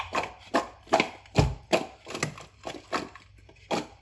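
Cut raw potato chunks tumbling and knocking against a bowl as they are tossed and mixed by hand with salt, chili and turmeric: a run of uneven sharp knocks, roughly three a second.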